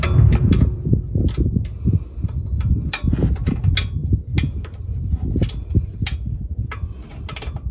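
Ratchet wrench clicking in short, irregular strokes while loosening the 10 mm transmission pan bolts. A steady high-pitched insect drone, like crickets, runs underneath.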